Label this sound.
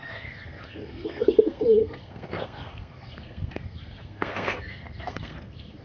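pigeon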